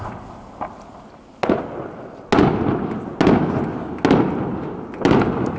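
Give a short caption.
Aerial firework shells bursting.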